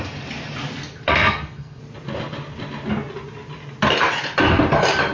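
Dishes and utensils clattering in a kitchen sink during washing-up, with one sharp clank about a second in and a run of clanks near the end.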